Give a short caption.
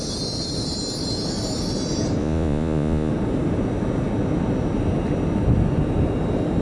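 LNER Azuma express train rumbling along the track.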